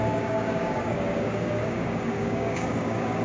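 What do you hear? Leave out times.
Steady ambience of a busy commuter-rail station platform, with distant voices and a commuter train approaching far down the line.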